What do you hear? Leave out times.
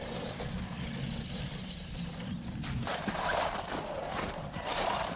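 Two 1/16-scale electric RC trucks driving hard over mud, snow and slush: small motors whining and wheels churning and spraying wet snow.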